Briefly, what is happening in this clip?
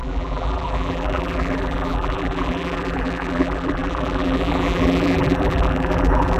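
Road traffic on a multi-lane road.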